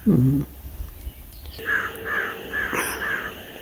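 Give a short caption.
Canada geese honking: a few scattered calls.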